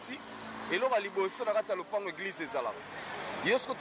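A man talking, with a car driving past in the background.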